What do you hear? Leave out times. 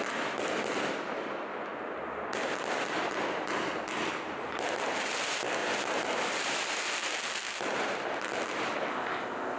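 Standard Fireworks 'Andromeda' firework cake firing its shots in sequence.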